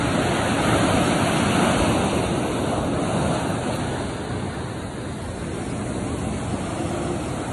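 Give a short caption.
Small ocean waves breaking and washing up a sandy beach.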